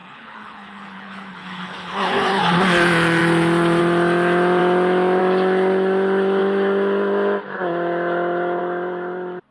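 Rally car engine at high revs, growing louder as it approaches and then holding loud, its note climbing slowly as it accelerates, with a brief dip a couple of seconds before the end. The sound cuts off suddenly just before the end.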